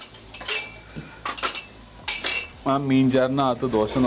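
Stainless steel plate and bowls clinking: about four light metal clinks, each with a short ring, over the first three seconds.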